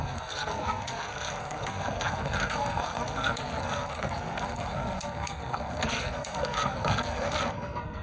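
Meat and tomatoes frying in a steel karahi wok, with a metal ladle clinking and scraping against the pan over a steady rushing hiss. The sound cuts off abruptly near the end.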